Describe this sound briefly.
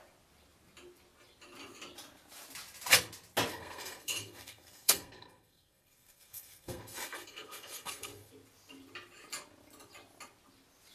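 Steel rods, pliers and the steel cone of a metal garden ornament clinking and knocking together on a metal workbench: irregular sharp metallic clinks, some ringing briefly.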